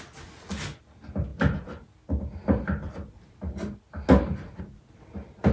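Mallet tapping the finger joints of a wooden beehive box together: a series of uneven wooden knocks, some singly, some in quick pairs.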